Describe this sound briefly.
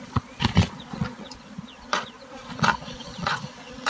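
Flies buzzing around a giraffe carcass.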